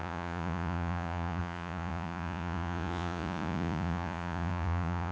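Steady low engine rumble over outdoor background noise, with no crossing bell sounding.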